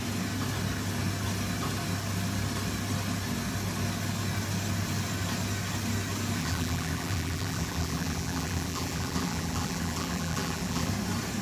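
Small 12 V, 200 RPM Johnson geared DC motor running steadily, turning the vertical shaft that drives the cleaning brushes up inside the tank: a steady hum with an even hiss over it.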